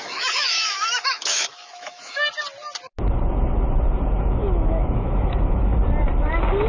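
A voice with laughter-like sounds over light noise, then a sudden cut about three seconds in to the steady low rumble of road and engine noise heard from inside a moving car.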